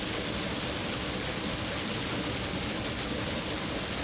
Sound effects > Natural elements and explosions
250629 Albi pontvieux waterfall - MKE600
Subject : Water output falling into the river. Next to the "Pont vieux". Date YMD : 2025 June 29 Sunday Morning (07h30-08h30) Location : Albi 81000 Tarn Occitanie France. Sennheiser MKE600 with stock windcover P48, no filter. Weather : Sunny no wind/cloud. Processing : Trimmed in Audacity. Notes : There’s “Pause Guitare” being installed. So you may hear construction work in the background. Tips : With the handheld nature of it all. You may want to add a HPF even if only 30-40hz.
2025, 81000, Albi, City, Early-morning, falling, France, Hypercardioid, June, man-made, MKE600, Morning, Occitanie, Outdoor, Shotgun-mic, Sunday, Tarn, urbain, water, water-fall